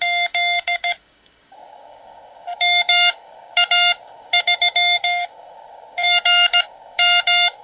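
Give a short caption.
Morse code (CW) beeps from a Xiegu X-6100 transceiver: single-pitch dots and dashes keyed in quick groups, with a narrow band of receiver hiss filling the gaps between transmissions.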